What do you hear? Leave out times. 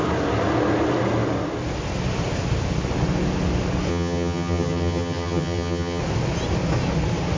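Racing jet boats' engines running hard through river rapids, one boat after another, over the steady rush of whitewater.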